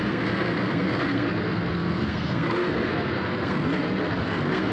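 Several monster trucks' supercharged V8 engines running loud together, their pitches rising and falling as they rev.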